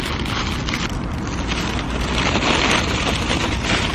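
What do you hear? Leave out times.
Wind blowing across the microphone.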